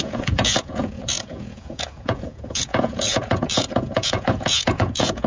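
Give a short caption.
Hand ratchet clicking in rapid runs as it is worked back and forth, driving a spark plug back into the cylinder head through a swivel spark plug socket, short of seating on its crush washer.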